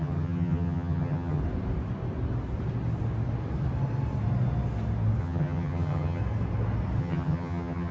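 Steady city street traffic noise with a low engine hum from passing cars.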